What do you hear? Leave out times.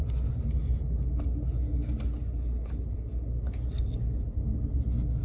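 Handling noise from a Sony WM-600 Walkman cassette player turned over in gloved hands: scattered sharp clicks and rubs of its plastic and metal casing, as the cassette lid is opened.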